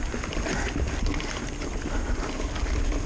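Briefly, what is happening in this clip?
Mountain bike rolling over a rooty, rocky dirt trail: a steady low rumble from the tyres and ground, with scattered clicks and rattles from the bike as it goes over bumps.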